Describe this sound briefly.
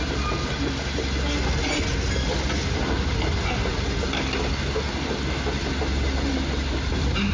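Caterpillar 330D2 excavator's diesel engine running steadily as the machine tracks, with its steel track chains clattering and a few sharp metallic clanks.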